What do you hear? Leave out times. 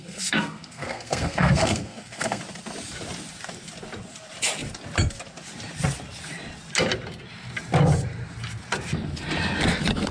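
A wrench clicking and knocking on the steel brake caliper and its bracket as a caliper mounting bolt is worked loose by hand. The knocks are irregular.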